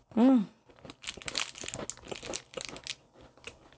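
A short hum from the eater that rises and falls in pitch, then the foil wrapper of a Rokkatei raisin butter sandwich cookie crinkling in the hand for about two seconds, with a few more faint crackles near the end.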